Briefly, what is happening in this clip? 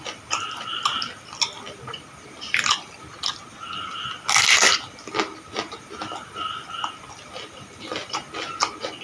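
A person chewing raw leafy vegetables close to the microphone: quiet, irregular crunching and wet mouth clicks.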